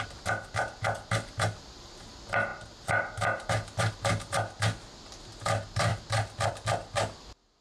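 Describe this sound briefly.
Chef's knife chopping green chili peppers on a wooden cutting board. Light scattered taps come first.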